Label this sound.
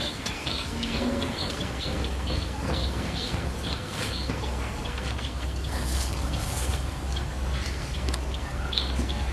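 chirping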